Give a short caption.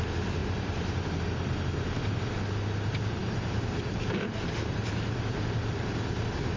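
Car engine and tyre noise heard from inside the cabin while driving on a snow-covered road: a steady low drone that steps up and down a little in pitch as engine speed changes, with a few faint clicks.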